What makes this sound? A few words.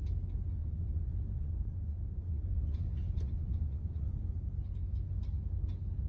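engine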